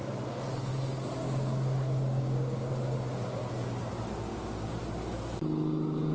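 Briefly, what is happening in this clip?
Heavy diesel truck engines labouring uphill: a steady low drone of stacked engine notes whose pitch drifts up and down.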